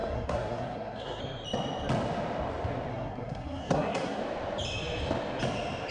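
Racketball rally on a squash court: the hollow rubber ball knocking sharply off rackets and walls about every second, echoing in the court. Shoes squeak on the wooden floor twice, about a second in and again near the end.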